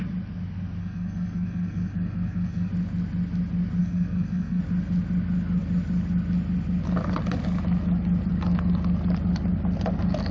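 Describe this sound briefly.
Ford F550 Super Duty truck's 6.8-litre V10 gas engine running steadily at an even idle.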